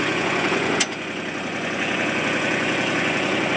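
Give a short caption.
Kubota RTV900's three-cylinder diesel engine idling steadily, loud.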